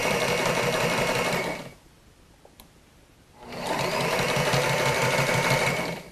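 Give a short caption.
Sailrite Ultrafeed walking-foot sewing machine stitching through thick layers of upholstery fabric in three steady runs.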